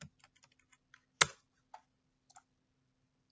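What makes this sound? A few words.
keyboard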